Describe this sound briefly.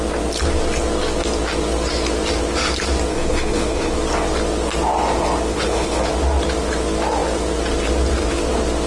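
Close-miked chewing of a dumpling, soft wet mouth sounds with scattered faint clicks.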